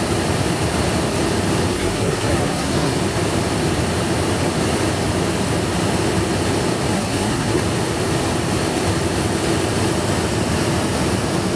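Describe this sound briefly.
Steady cabin noise inside a Dassault Falcon 50 business jet in flight: a constant rush of airflow and the drone of its three rear-mounted turbofan engines, with a steady hum underneath.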